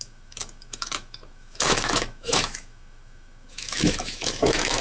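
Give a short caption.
Hands handling wool roving and a plastic fiber packet.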